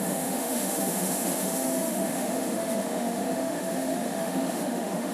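Arrowroot-coated raw potato strips sizzling and bubbling steadily in hot oil in a large karahi as they are added by hand, the first half-fry of double-fried french fries.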